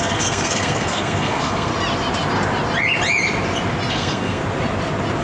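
A flock of caged budgerigars chirping and chattering over a steady background hum, with the loudest burst of rising and falling chirps about three seconds in.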